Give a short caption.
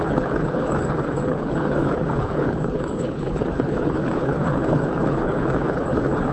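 Steady rumbling rush of a fat-tire electric mountain bike riding fast over a dirt trail: wide tires rolling on dirt and air rushing past the chest-mounted action camera.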